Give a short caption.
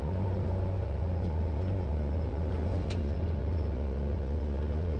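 Polaris RZR Pro XP side-by-side's engine running steadily while driving off-road, its note shifting in pitch a few times as the throttle changes.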